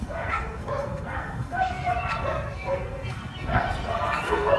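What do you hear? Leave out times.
Dogs yipping, whining and barking in short calls on and off, with low rumbles on the microphone at times.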